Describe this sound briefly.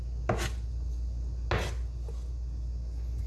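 Chef's knife rock-chopping onion on a plastic cutting board.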